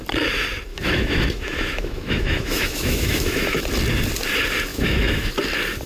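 Ferns and brush swishing and scraping against a dirt bike and its rider as the bike pushes slowly through overgrowth, with a few knocks and a louder brushing burst about five seconds in.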